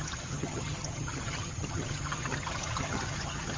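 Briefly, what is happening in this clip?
Outdoor ambience on a kayak: steady low wind rumble on the microphone with scattered faint ticks and knocks.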